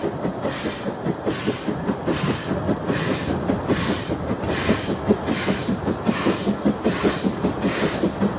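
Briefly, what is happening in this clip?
LMS Ivatt Class 2 2-6-0 steam locomotive working hard with a train, its exhaust beating in a steady, even rhythm that grows louder as it approaches and passes close by.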